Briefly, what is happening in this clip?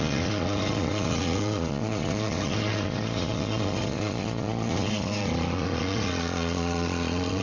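Petrol brush cutter's small engine running at high revs while cutting grass, its pitch wavering up and down as the throttle and the load from the grass change.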